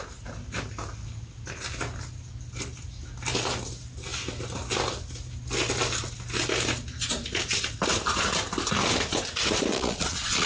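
Careful footsteps crunching and scuffing on icy, rocky ground, growing louder partway through, with two heavier thumps near the end.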